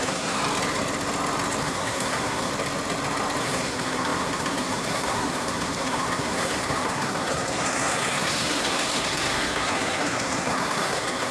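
Truck-mounted borewell drilling rig's engine running steadily with a constant hum. A rushing hiss swells about seven seconds in and fades about two seconds later.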